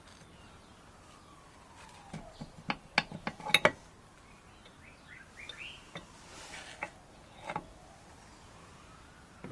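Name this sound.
hammer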